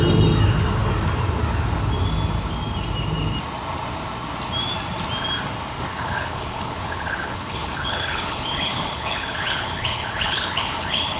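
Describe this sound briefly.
Dawn chorus of songbirds chirping and calling, with wild turkeys gobbling in the distance.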